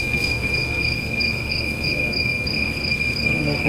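Crickets chirping: one continuous high trill overlaid by a higher, pulsed chirp repeating about three times a second, over a low background rumble.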